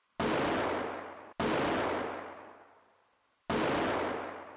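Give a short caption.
Four gunshots from a hunting gun.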